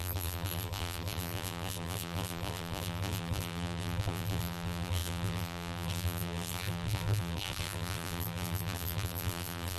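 Paintbrush spreading Mod Podge over cardstock: a run of small scrapes and clicks as the bristles work the glue, and the card is handled, lifted and laid back down. A low steady hum sits underneath.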